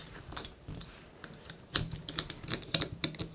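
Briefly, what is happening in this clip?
Irregular light clicks and taps of small metal parts as a CPU is seated in a delidding tool and the tool's pusher block and screw are fitted by hand.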